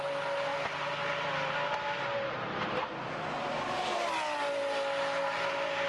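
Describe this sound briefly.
GT3 race cars passing one after another at speed, several engines running at high revs at once. Each car's note falls in pitch as it goes by.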